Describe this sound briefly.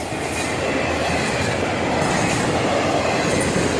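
Florida East Coast Railway intermodal freight train's loaded container and double-stack well cars rolling past at close range: a steady rumble of steel wheels on rail with repeated clicking as the wheels cross rail joints.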